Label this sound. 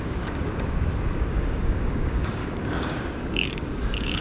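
fishing reel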